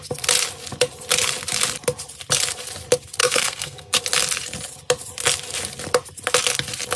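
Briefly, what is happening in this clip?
Blocks of white gym chalk being snapped and crushed by hand.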